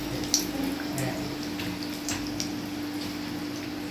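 Besan-battered potato chops deep-frying in hot oil in a wok-like pan, a steady sizzle with scattered small crackling pops, over a steady low hum.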